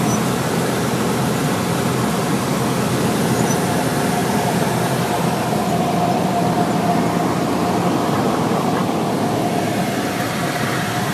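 Cabin noise of a light single-engine propeller plane landing: a steady drone of the piston engine and propeller mixed with wind rush. It eases slightly near the end as the plane rolls out on the runway.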